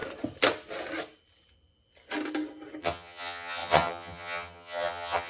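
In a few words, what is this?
plastic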